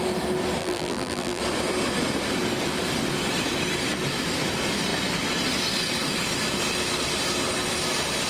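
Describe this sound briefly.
Two freight trains of tank cars rolling past each other through a curve, steel wheels rumbling on the rails. The wheel flanges squeal against the rails in thin, steady high tones that come and go.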